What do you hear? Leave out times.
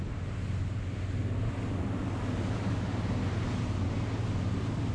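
Small cabin motorboat under way at speed: its engine runs with a steady low drone under the rush of the wake and wind buffeting the microphone.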